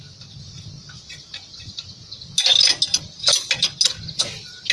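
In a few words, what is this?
wrench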